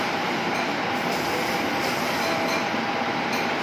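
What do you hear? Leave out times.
Steady whooshing background noise of a working kitchen.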